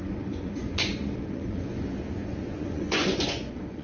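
Handling sounds at a cooking table over a steady low hum: a short sharp click about a second in, then a louder rattle lasting about half a second near three seconds in, as a plastic cooking-oil bottle and table items are handled.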